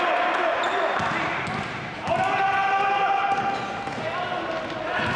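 Raised voices shouting in a sports hall during a basketball game, with one long held shout from about two to four seconds in. A basketball bouncing on the court is mixed in.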